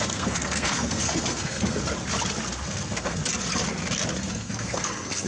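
Open safari vehicle's engine running as it drives slowly along a rough track, with frequent clattering and knocks from the vehicle bumping along.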